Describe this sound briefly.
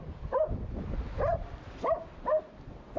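Hunting dog barking without pause at a mink hidden under a boulder, marking the quarry it has found.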